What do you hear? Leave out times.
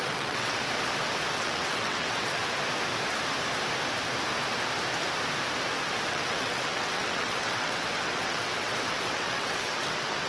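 Heavy rain pouring down: a steady, dense, even hiss.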